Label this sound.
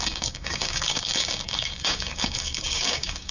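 card pack wrapper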